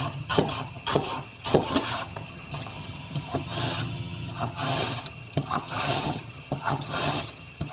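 Spyderco Native 5 folding knife slicing through apple and knocking on a plastic cutting board: irregular short knocks with soft scraping cuts between them. A brief low hum sounds a little past the middle.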